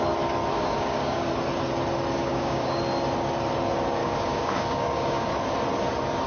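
Automatic bathroom tissue packing machine running: a steady, loud mechanical hum with constant tones, and a single click about two-thirds of the way through.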